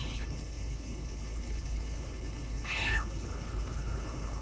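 Small black cat meowing: a faint short cry at the start, then one loud meow about three seconds in that rises and falls in pitch, over a steady low background rumble.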